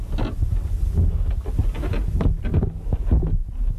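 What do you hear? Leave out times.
Irregular knocks and thuds over a low rumble, from people walking along a swaying rope-and-cable suspension walkway high in the forest canopy.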